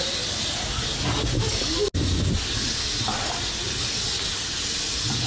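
Steady background hiss with a few faint, soft handling noises as a sandwich is handled in its paper wrapper, and one sharp click about two seconds in.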